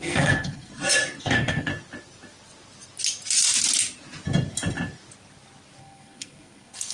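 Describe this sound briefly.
Aluminium foil crinkling in several bursts as it is handled, with a few light knocks and handling sounds in between.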